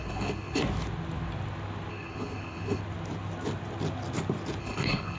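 Small kitchen knife cutting pineapple rind on a wooden cutting board: scattered clicks and taps as the blade cuts and meets the board. There is a sharp knock just under a second in and a louder one about five seconds in.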